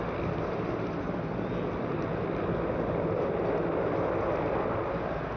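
Steady jet noise of a Saab JAS 39 Gripen C's single Volvo RM12 turbofan as the fighter touches down and rolls out on the runway, swelling a little around three to four seconds in.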